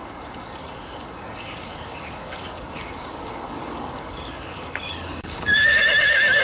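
A horse whinnying twice, each call a loud, wavering, shaky tone lasting over a second, starting about five seconds in after a stretch of faint background hiss.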